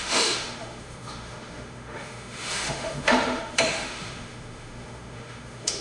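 Metal parts of an old golf cart engine being handled by hand: a few short scraping rustles and light clinks, with two sharp clicks about half a second apart near the middle.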